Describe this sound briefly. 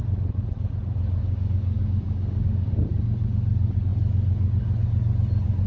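Approaching freight train's GE diesel locomotives, a CN ES44DC leading a C44-9W, giving a steady low engine rumble that grows louder as they near.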